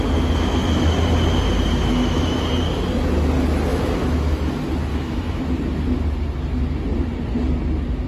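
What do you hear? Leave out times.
Network Rail railhead treatment train, diesel-hauled with a rake of tank wagons, passing through an underground station. A steady engine note sits over loud wheel and wagon rumble, echoing in the station.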